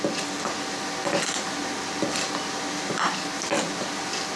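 Metal spoon clinking and scraping against a glass bowl while stirring flour into a yeast starter: irregular light clinks, the loudest about three seconds in.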